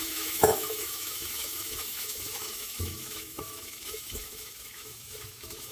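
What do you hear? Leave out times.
Shrimp sizzling in butter and garlic in a honeycomb-textured wok.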